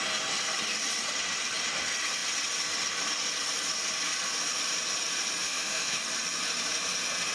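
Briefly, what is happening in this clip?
USATC S160 2-8-0 steam locomotive No. 6046 blowing off steam as it runs slowly through the station: a continuous loud hiss of escaping steam, with no distinct exhaust beat.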